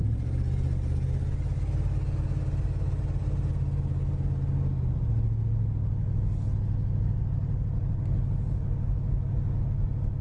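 1968 Pontiac GTO's 400 cubic-inch four-barrel V8 running under way, heard from inside the cabin with road noise. Its steady low engine note changes about five seconds in.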